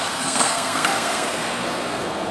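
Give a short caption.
Ambulance driving past close by with a loud rush of engine and tyres that fades as it moves away.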